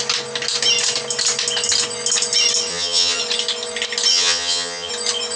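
Wrench clinking and tapping against a nut on the base of a bench vise as it is fitted and turned: a run of small, irregular metallic clicks.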